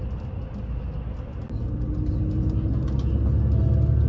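Road and engine rumble heard from inside a moving vehicle on an expressway, growing louder about two seconds in, with a faint steady whine over it for a second or so.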